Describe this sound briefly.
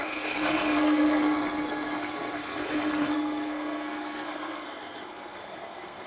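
Lathe parting tool cutting into a spinning piston blank and squealing with a high, steady whine in two long spells.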